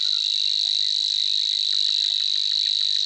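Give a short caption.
Savi's warbler reeling.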